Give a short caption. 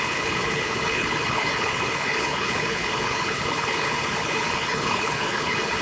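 Hand-held hair dryer running steadily.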